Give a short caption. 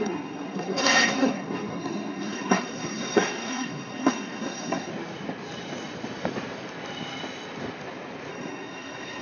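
Train wheels heard from an open coach window while the train rounds a curve.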